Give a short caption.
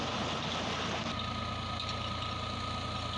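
Water from a tube-well turbine pump gushing out of a pipe and splashing into a concrete tank, over the steady running of a Fiat 480 tractor's diesel engine, which is driving the pump.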